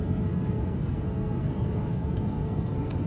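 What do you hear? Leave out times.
Cabin noise of an Airbus A320ceo descending on approach, heard inside the cabin: a steady deep roar of airflow and engines. Through it runs a faint steady hum with a fainter higher tone above it, both drifting slightly lower.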